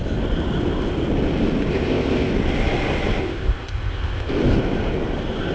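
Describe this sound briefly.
Wind buffeting the camera microphone in flight under a tandem paraglider: a steady, loud low rumble of rushing air that swells and eases.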